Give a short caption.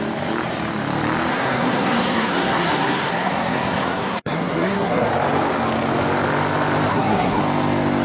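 Quad bike (ATV) engines revving hard under load as they climb a steep dirt track, the pitch rising and falling repeatedly with the throttle.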